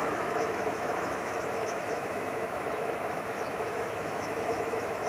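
Distant freight train of container wagons hauled by a Bombardier Traxx class 253 electric locomotive, running steadily along the track: an even rumble with a faint steady hum.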